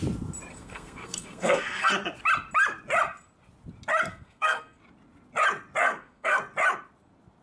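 A bulldog barking: about ten short, sharp barks, some coming in quick pairs, starting a couple of seconds in and stopping shortly before the end.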